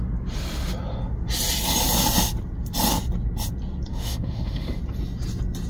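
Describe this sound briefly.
A person slurping cup noodles with chopsticks: a series of noisy slurps.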